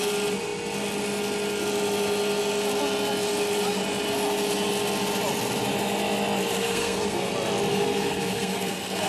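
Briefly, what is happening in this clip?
CNC wood copy lathe running, its cutters turning a wooden spindle: a steady motor hum with two held tones under the rushing noise of wood being cut. The noise eases briefly a few times.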